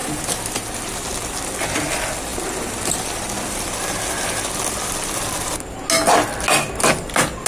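Tomato-onion masala in a frying pan, a faint steady sizzle as it cooks. About six seconds in comes a quick run of sharp metal clinks and knocks against the pan as the cucumber pieces go in and are worked with a spoon.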